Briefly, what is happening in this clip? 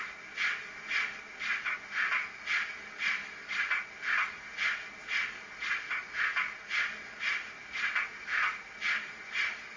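ESU LokSound V4 sound decoder in a model 57xx pannier tank, playing a 57xx steam exhaust soundscape.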